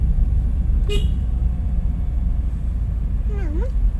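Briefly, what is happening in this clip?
Steady low rumble of a car driving, heard inside the cabin.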